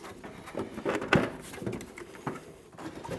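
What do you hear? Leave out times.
Plastic steam cylinder of a heater-type steam humidifier being twisted and lifted out of its cabinet: irregular light knocks, scrapes and handling noise.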